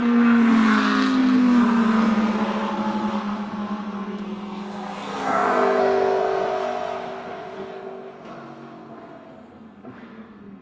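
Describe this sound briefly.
Audi R8 LMS GT3 Evo II race cars with the 5.2-litre V10 passing by at speed.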